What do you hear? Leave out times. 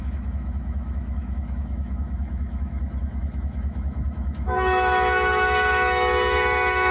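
Diesel locomotives approaching with a steady low rumble.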